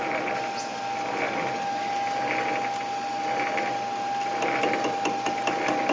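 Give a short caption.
Metal lathe turning a cast steam-engine column with a carbide tool.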